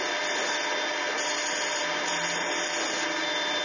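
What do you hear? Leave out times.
Sandblasting cabinet's blast gun running continuously: a steady hiss of compressed air and abrasive grit stripping rust from small steel and brass parts.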